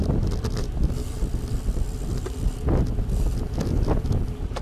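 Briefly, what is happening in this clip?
Heavy wind buffeting the microphone of a camera on a moving road bicycle, a loud steady rumble with frequent short knocks and rattles from the ride.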